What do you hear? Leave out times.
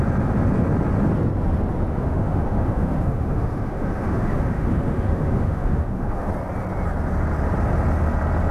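Yamaha MT-15's single-cylinder engine running steadily at road speed under a heavy rush of riding wind.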